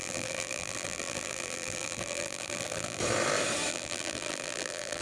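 Electric hand mixer running steadily, its beaters whirring through cake batter in a bowl, with a steady motor hum.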